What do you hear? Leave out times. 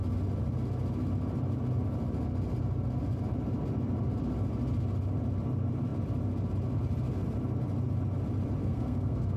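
Hydrofoil's engines droning steadily at cruising speed, a loud, even low hum with no let-up.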